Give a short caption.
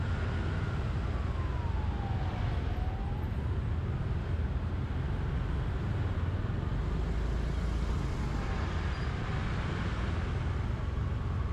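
Steady road and engine rumble of a vehicle driving in traffic.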